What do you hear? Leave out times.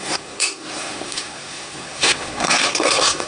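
Plastic zip ties being worked and pulled tight around a bicycle chainstay to hold an e-bike speed sensor.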